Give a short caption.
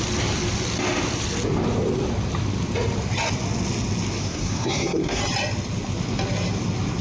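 Masala-coated fish frying in hot oil in a pan, a steady sizzle, with a few short clinks and scrapes of a spatula.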